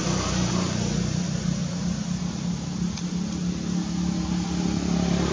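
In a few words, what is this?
vehicle engine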